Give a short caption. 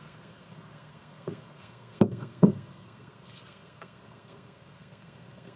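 A small plastic super glue bottle set down on the workbench.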